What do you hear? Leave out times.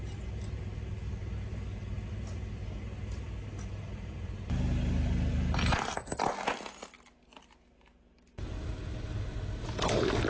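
Car tyre rolling over and crushing crunchy objects: repeated bouts of cracking and crunching over a low rumble from the car.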